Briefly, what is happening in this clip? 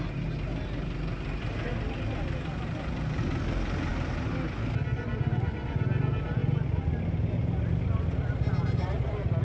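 Market din: a small engine running steadily close by, with people's voices calling and talking over it now and then.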